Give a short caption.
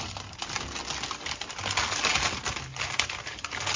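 A plastic produce bag crinkling and rustling as asparagus is taken out, with many sharp clicks and knocks of the spears against a wooden cutting board as they are laid out and arranged.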